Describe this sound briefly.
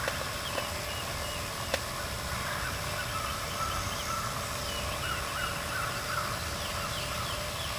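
Wild turkey gobbling faintly several times.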